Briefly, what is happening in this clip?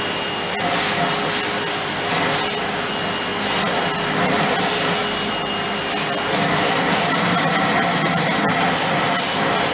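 Vacuum cleaner running steadily with a constant motor whine as its hose nozzle is worked over the floor.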